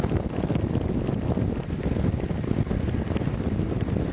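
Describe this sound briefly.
Wind buffeting the microphone, a steady low rumble, with the engines of a four-engine Airbus A340 airliner on final approach sounding beneath it.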